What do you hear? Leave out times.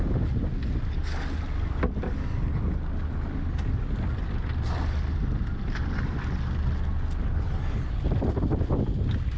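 Wind buffeting the microphone on an open boat at sea.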